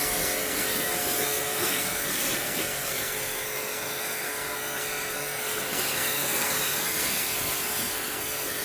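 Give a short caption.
Pressure washer running steadily, its high-pressure water jet hissing as it sprays against a car's body panels and wheel arch, over a constant motor hum.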